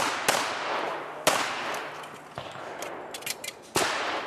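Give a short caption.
A string of pistol shots during a timed competition stage.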